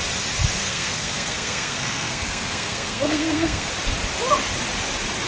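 Steady rushing of a waterfall's falling water. A brief faint voice calls out a little past the middle.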